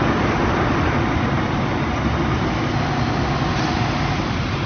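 Fire engine's diesel engine running steadily at idle.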